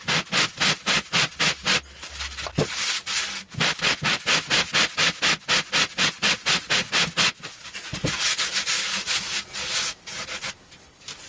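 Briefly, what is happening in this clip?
Hand sanding.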